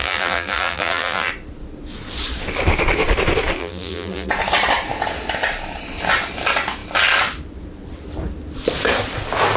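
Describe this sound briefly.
Aerosol can of shaving foam sprayed into a wooden bowl close to the microphone, in a series of short spurts.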